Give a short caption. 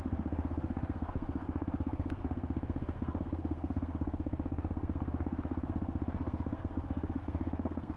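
Pitster Pro 190 FSE pit bike's single-cylinder four-stroke engine running steadily under way on the trail.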